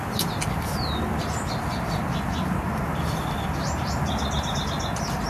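Small birds chirping in short high notes, including a falling note and later a quick run of repeated notes, over a steady background hiss, with a few faint clicks.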